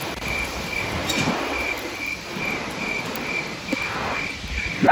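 Crickets chirping faintly, a thin high chirp repeating about three times a second. A short, louder sound cuts in just before the end.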